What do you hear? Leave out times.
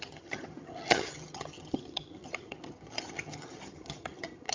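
A blind-box figure's printed plastic wrapper crinkling and rustling as it is handled, after scattered clicks and rustles of the cardboard box being opened.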